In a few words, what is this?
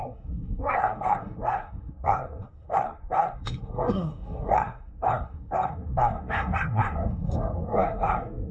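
dog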